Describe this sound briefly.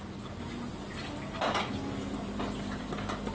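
Dog eating rice with soup from a stainless steel bowl: faint wet crackling and small clicks of muzzle and tongue against the bowl.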